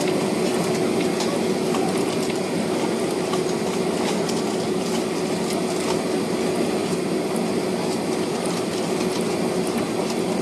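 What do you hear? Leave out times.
Jet airliner cabin noise while taxiing: the engines run at low taxi power as a steady hum with one constant tone, and the wheels roll over the taxiway with a few faint ticks and rattles.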